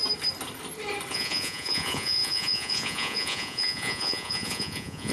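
Engine hoist with an engine hanging from its chain being pushed across a concrete driveway: casters rolling and rattling, with scattered clicks and a sharp clank about one and a half seconds in.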